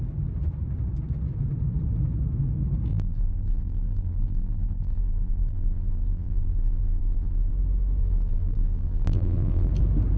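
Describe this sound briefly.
VW T6.1 camper van driving on a country lane: a steady low rumble of engine and tyre noise.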